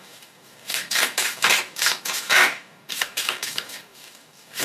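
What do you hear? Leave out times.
A deck of tarot cards being shuffled by hand.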